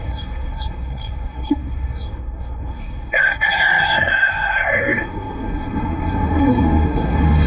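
A rooster crowing once, about three seconds in, for just under two seconds. Short, high chirps repeat about twice a second behind it.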